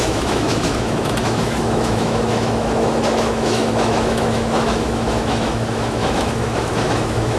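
Cabin sound of a former Keio 5000 series electric railcar running along the line: a steady rumble of wheels on rail under a constant low hum, with scattered faint clicks.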